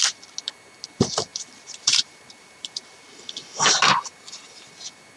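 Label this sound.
stamping block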